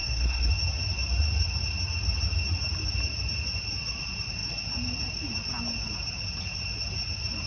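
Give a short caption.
Insects droning steadily at a high pitch.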